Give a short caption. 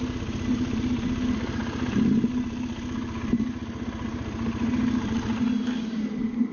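Motorcycle ridden along a dirt road: engine running with a dense rush of wind and road rumble.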